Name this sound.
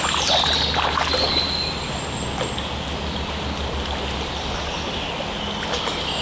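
water splashing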